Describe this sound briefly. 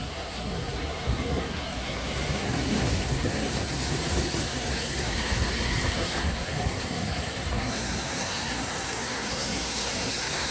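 A pressure-washing rig's engine running steadily under the hiss of high-pressure water from a rotary surface cleaner on concrete. The balance of engine and spray changes abruptly a few times.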